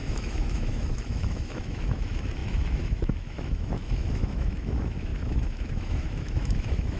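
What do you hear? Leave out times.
Wind buffeting the microphone of a handlebar-mounted camera as a mountain bike descends fast on a gravel fire road, tyres rumbling over loose stones with scattered sharp clicks.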